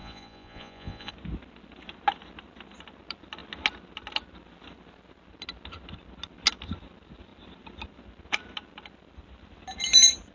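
Scattered small metallic clicks and clinks as an angle grinder's disc and flange nut are handled and turned by hand. The loudest is a ringing metal clink near the end.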